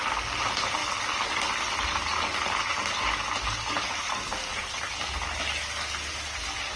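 Tempering of garlic, curry leaves, dried red chillies and cumin seeds sizzling steadily in hot oil in a kadai, with scattered crackles and pops. A slotted spoon stirs it near the end.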